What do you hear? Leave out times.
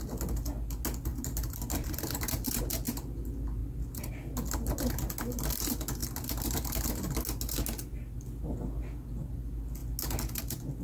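Fingers typing on a laptop keyboard: irregular key clicks.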